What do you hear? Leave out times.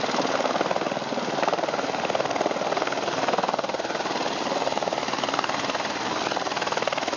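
Helicopter flying in and landing on snow.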